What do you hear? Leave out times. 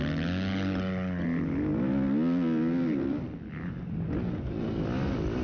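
Suzuki RM-Z250 four-stroke single-cylinder motocross engine revving up and down as the bike accelerates, shifts and rolls off through the corners of a dirt track, heard close up from an onboard camera.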